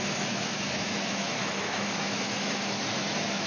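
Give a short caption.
ATC CNC router cutting MDF.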